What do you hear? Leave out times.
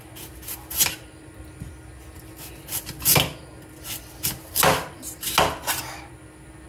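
Knife chopping on a cutting board in slow, irregular strokes.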